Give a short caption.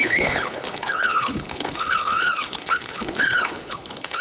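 Ground fountain firework crackling and hissing as it sprays sparks.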